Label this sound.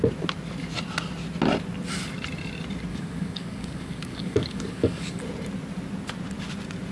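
knocks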